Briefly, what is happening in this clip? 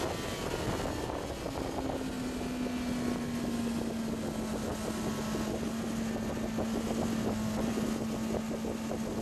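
Kawasaki ZX-9R inline-four engine running hard at high revs under an onboard microphone, with heavy wind rush.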